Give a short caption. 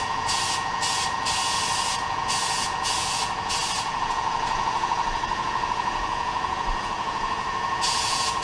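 ANI black HVLP spray gun with a 1.3 mm tip spraying clear coat: a steady hiss of atomising air with a steady tone running through it.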